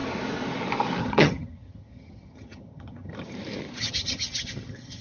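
Handling and rustling noise inside a car, with one loud thump about a second in, after which the background hiss drops away. A few light clicks follow, then a quick run of rubbing scrapes around three and a half seconds in.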